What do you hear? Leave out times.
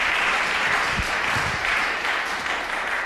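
Audience applauding.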